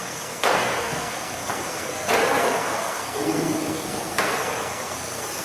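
Three sharp knocks ring out in a large hall, about one and a half to two seconds apart, over a steady background hum.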